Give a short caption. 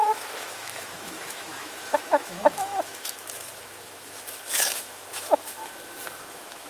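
Chickens clucking in short, scattered calls.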